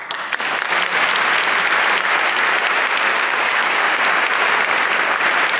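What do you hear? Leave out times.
Audience applauding in a concert hall.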